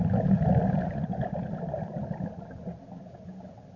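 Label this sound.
scuba bubbles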